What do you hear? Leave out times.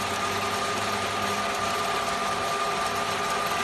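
Old Hahn & Kolb metal-turning lathe running steadily with a constant whine, broken by four short, sharp clicks.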